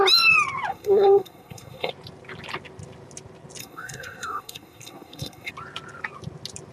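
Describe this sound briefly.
Kittens mewing.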